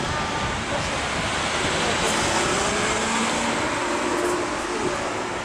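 City street ambience: steady traffic noise with faint voices of passers-by mixed in.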